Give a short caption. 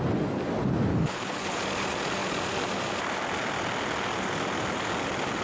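Kilauea lava fountain erupting: a low rumble that rises and falls.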